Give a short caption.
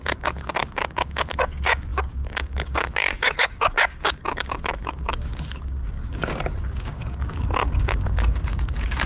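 Monk parakeets feeding at close range: rapid, irregular clicks and taps of their beaks picking at pork fat.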